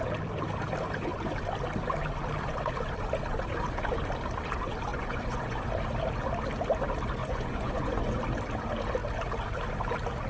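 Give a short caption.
River water flowing steadily, a constant rush with a few brief clicks.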